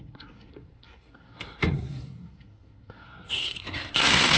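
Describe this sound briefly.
A few light metal clinks as the two-jaw puller is set on the pinion flange.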